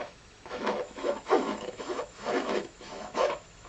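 Fingers scratching and rubbing on a canvas Vans sneaker, over its rubber sole edge and canvas upper, held close to the microphone. The rasping strokes come in a series, about two a second.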